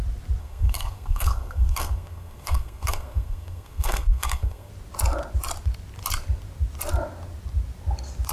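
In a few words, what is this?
fishing reel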